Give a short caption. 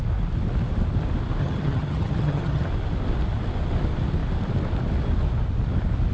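Wind blowing over the microphone of an action camera mounted on the roof of a moving car, a steady low rumble with road noise from the tyres underneath.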